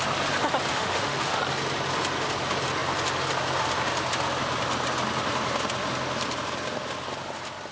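Cessna 152's four-cylinder Lycoming engine and propeller running steadily at low power while the plane taxis, heard from inside the cockpit; the sound fades out near the end.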